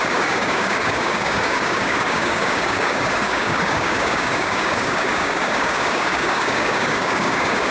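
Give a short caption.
Steady rush of a flowing river.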